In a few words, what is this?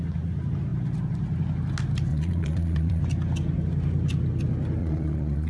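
engine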